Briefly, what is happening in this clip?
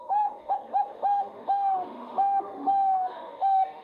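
Female zebra dove (Bangkok perkutut) cooing: a run of about nine clear notes, the first few short and quick, the later ones longer and drawn out. It is a female's call to draw a male.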